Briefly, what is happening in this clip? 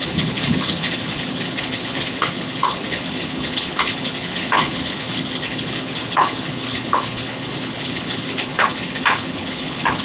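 Chicken frying in a pan with a steady sizzle, under irregular clinks and scrapes of a spoon stirring green beans and sauce in a metal mixing bowl.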